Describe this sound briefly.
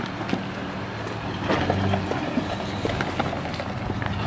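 Toyota FJ Cruiser's 4.0-litre V6 running steadily at low revs as it crawls up a rocky track, with stones crunching and clicking under the tyres.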